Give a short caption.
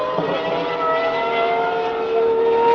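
Pagani Huayra R track cars' naturally aspirated V12 engines at full throttle.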